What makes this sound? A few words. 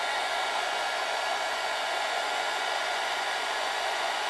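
heat gun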